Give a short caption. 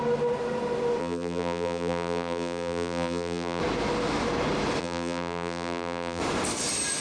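Passenger train hauled by an SS8 electric locomotive running through the station.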